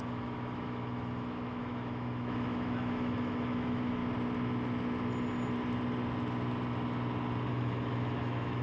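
Diesel engine of a river launch running steadily, a low, even drone heard on board, getting a little louder about two seconds in.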